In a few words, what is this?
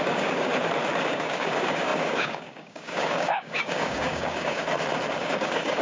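puppy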